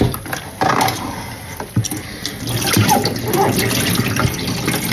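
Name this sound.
washing water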